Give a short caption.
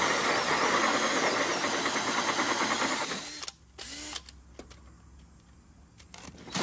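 Cordless drill spinning a hole saw through a house's exterior wall to cut the vent-duct hole. It cuts in three runs.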